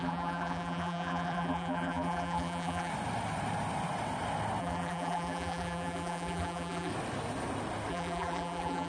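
V/Line VLocity diesel multiple unit, two three-car sets coupled, passing close as it pulls away from the station: a loud, steady sound of diesel engines and wheels on the rails, with a thin high whine that fades about two seconds in.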